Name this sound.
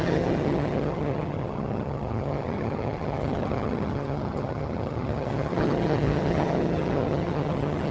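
ocean waves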